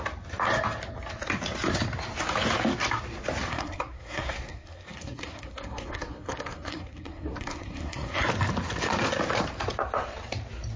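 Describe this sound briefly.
Pet fancy rats scuffling in a cardboard box as they fight over a chicken bone: claws scrabbling, scratching and tapping on the cardboard in irregular flurries.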